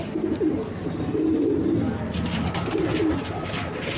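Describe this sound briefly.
Domestic pigeons cooing, low coos repeating one after another, with a few faint high bird chirps above them.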